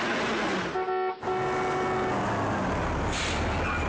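Busy street traffic noise, with a single vehicle horn honk starting about a second in and lasting about a second.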